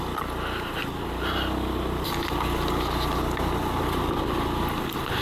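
Suzuki Access 125 scooter's single-cylinder engine running under way on a rough off-road track, with a few short knocks from bumps along the way.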